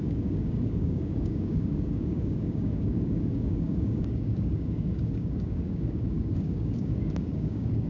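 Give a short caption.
Steady low cabin noise of a jet airliner descending with its flaps extended: engine and airflow noise heard from a window seat, even and unbroken.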